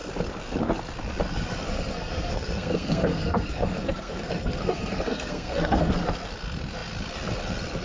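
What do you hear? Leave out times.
Mountain bike ridden fast down a dirt forest trail, heard from a chest-mounted camera: a steady rushing of tyres on dirt and wind on the microphone, with irregular rattles and knocks from the bike over bumps and roots.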